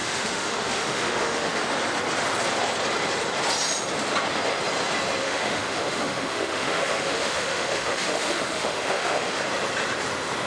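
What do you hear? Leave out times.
Double-stack intermodal container cars of a long freight train rolling past: a steady noise of steel wheels on rail, with scattered knocks.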